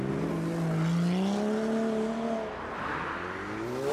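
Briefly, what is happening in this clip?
Modified cars accelerating away, engine notes climbing through the revs and dropping at gear changes.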